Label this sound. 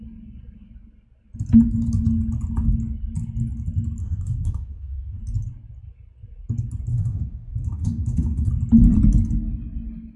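computer desk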